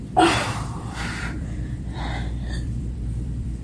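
A woman's hard breathing from the effort of doing crunches: a sharp gasping breath about half a second in, a softer breath just after, then faint breaths.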